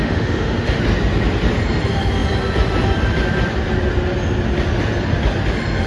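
Steady rumble of a freight train hauled by an electric locomotive approaching a station, with faint high steady tones over it.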